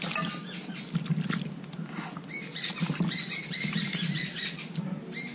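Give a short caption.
Many small birds chirping: quick, high, repeated chirps and peeps crowding over one another, with a few sharp clicks.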